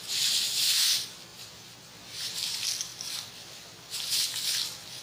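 Dry straw bedding rustling and crackling in three short bursts as a puppy and a calf tussle and shift on it; the loudest burst comes about a second in.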